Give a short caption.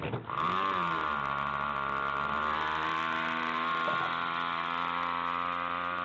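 Small two-stroke model airplane engine being started with an electric starter.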